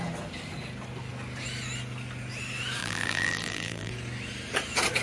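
Brushed-motor electric RC touring cars racing, their motors whining up and down in pitch as they accelerate and brake. A rapid burst of sharp clattering knocks comes near the end.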